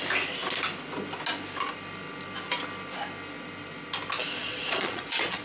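Scattered sharp clicks and light metal knocks from hands handling the workpiece in a stopped lathe chuck and moving the clear plastic chuck guard, over a steady low hum with an even pulse.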